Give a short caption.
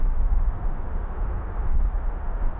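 Strong wind buffeting the microphone in gusts, a loud low rumble, over a steady hiss of distant city traffic.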